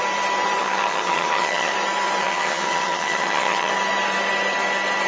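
Black+Decker LSWV36 40V cordless sweeper/vac running in sweeper (blower) mode: a steady electric-motor fan whine with a high tone over rushing air, blowing debris across a concrete path.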